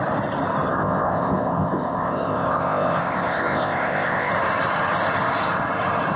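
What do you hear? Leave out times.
Heavy earthmoving machinery at work: a large hydraulic excavator's diesel engine running with a steady, noisy rumble.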